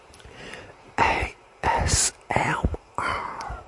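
A man whispering four short phrases, each a hissy burst, with a sharp 's'-like hiss in the second.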